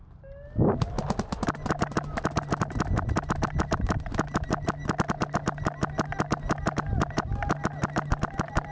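Paintball marker firing a rapid, very even stream of shots, about ten a second, starting about a second in after a short rising tone, with a steady hum under the shots.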